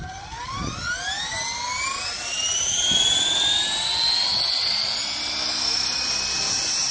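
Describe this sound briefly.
Radio-controlled model helicopter spooling up on the ground.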